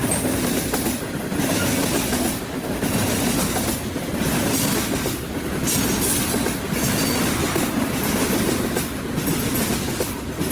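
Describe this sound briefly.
Freight train of tank cars and covered hopper cars rolling past, its wheels clattering over the track in a steady, even rhythm.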